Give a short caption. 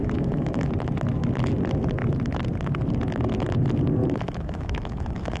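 Heavy rain falling, a dense crackle of many small drop impacts over a steady hiss.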